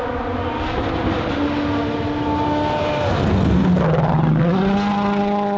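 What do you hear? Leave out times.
Ford Fiesta WRC rally car's turbocharged 1.6-litre four-cylinder engine at full throttle on gravel, climbing through the gears in steps as it approaches.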